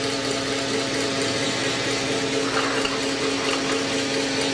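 Gas range burner running with a steady hiss under a small pan, over a steady machine hum.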